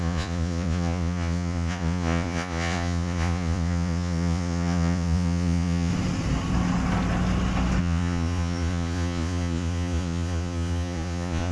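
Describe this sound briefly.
Diesel engines of hydraulic crawler excavators running under digging load, a steady heavy drone.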